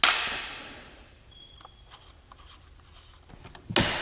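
Two sharp metal clicks, each ringing out briefly, about four seconds apart, as an Allen key works the magazine bolts of a Milwaukee M18 cordless framing nailer.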